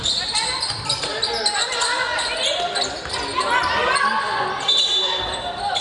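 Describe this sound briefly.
Basketball game play in a large sports hall: a basketball bouncing on the wooden court, with indistinct voices calling out and echoing in the hall.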